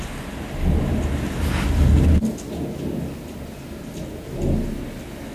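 Thunder rumbling deep during a thunderstorm: a rumble builds about half a second in and cuts off suddenly about two seconds in, with a second, shorter rumble near the end, over steady rain.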